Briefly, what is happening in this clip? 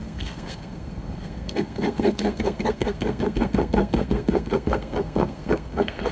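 Ballpoint pen scratching on paper in rapid, short, repeated strokes, sketching hair-like eyebrow marks.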